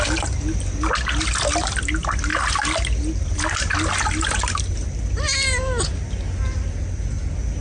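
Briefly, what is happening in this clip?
Water splashing and trickling in a plastic basin as a wet tabby cat is bathed, with the cat letting out short meows now and then.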